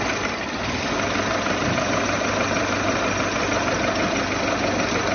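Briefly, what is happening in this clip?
Seat Ibiza IV's 1.4 L CGG four-cylinder petrol engine idling steadily, a used engine run in the car to show that it works.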